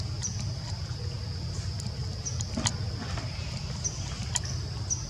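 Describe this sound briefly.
Outdoor tree-canopy ambience.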